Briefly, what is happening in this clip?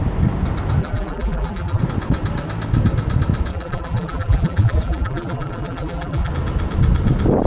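City street traffic rumbling at an intersection.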